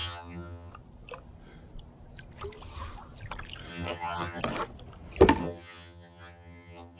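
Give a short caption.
Water splashing as an arrowed pleco, an armored catfish, thrashes on the bowfishing line.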